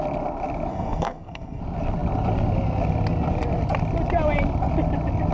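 Steady wind and road noise from a bicycle ride, picked up by a camera riding along. A sharp click and a brief drop in level come about a second in, and the low rumble is fuller after it.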